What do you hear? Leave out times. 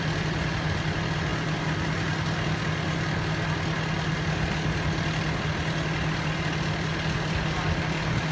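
Fire engine's engine idling steadily, an even low hum with no change in speed.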